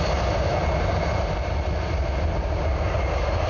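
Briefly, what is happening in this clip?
Boeing C-17A Globemaster III's four Pratt & Whitney F117 turbofans, first running steadily at low power with a whine of several steady tones.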